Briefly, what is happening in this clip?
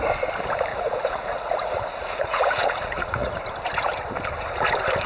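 Creek water rushing steadily, with irregular splashing and sloshing as a bucket of water and trout is lowered into the stream and tipped out, releasing the fish.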